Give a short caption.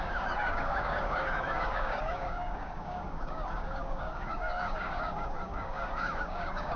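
A huge flock of snow geese calling in flight, hundreds of overlapping calls blending into one continuous din, over a low rumble of wind on the microphone.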